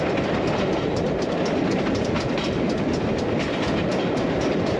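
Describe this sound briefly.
Passenger carriage of a train hauled by steam locomotive 6990 running along the line, wheels clattering over the rails with a steady rushing noise.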